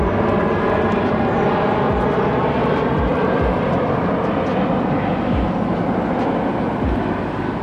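Airbus A319 twin jet engines on final approach, passing low overhead with the gear down. A loud steady roar carries a whine of several tones and slowly fades in the second half, with a few low bumps on the microphone.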